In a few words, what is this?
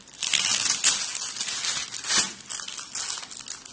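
plastic bag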